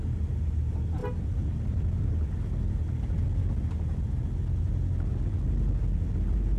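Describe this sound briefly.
Mitsubishi L300 pickup's engine running steadily as it is driven, heard from inside the cab.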